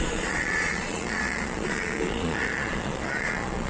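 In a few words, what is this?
crow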